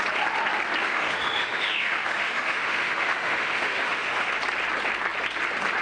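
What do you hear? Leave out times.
Audience applauding, a dense steady clapping that starts at once and holds throughout.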